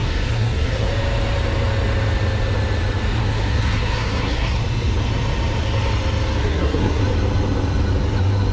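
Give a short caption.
Sport motorcycle engine running while being ridden, heard from an onboard camera with a steady rush of wind and road noise.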